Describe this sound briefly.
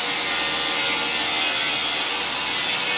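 Small irregular scrapes and clicks of a toothpick and a small hand scraper picking filler out of the carvings of a mirror frame.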